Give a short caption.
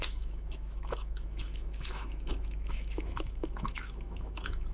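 Close-miked chewing and biting of grilled lamb-casing meat sausage: irregular wet mouth clicks and smacks that go on throughout.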